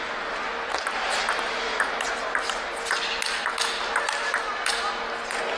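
Table tennis balls clicking off paddles and the table: about two dozen short, sharp, irregular ticks, over a faint steady hum.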